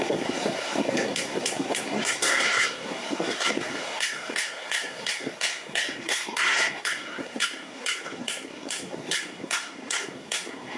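Small hand hammer striking steel on a steel hoe blade: a steady run of metal-on-metal blows, about two to three a second, each ringing briefly. The blows start about a second in and stop shortly before the end.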